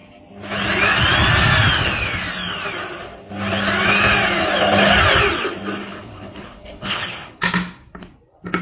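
Hand-held electric drill boring through a thin wooden strip, run twice, its motor whine rising in pitch and falling away each time. A few sharp knocks follow near the end.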